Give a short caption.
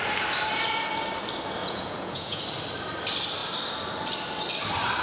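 A basketball bouncing on a hardwood gym floor during play, with short high sneaker squeaks, in a large gym.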